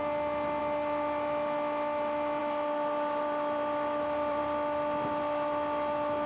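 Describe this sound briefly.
Petra air-cooled chiller plant running with three of its four refrigeration compressors on: a loud, steady machine hum holding several pitches at once, with no change in speed.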